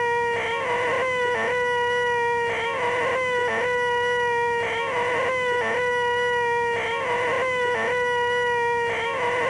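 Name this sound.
man's voice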